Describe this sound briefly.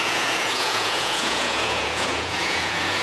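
Traxxas Rally 1/10-scale RC car being driven on a dirt track: its electric motor whines up and down with the throttle over a steady hiss of tyres on dirt, with an occasional knock.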